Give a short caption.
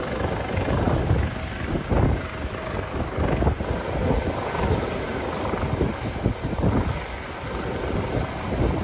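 Rotor and turbine noise of a US Coast Guard MH-65 Dolphin helicopter hovering close by, mixed with heavy wind buffeting on the microphone.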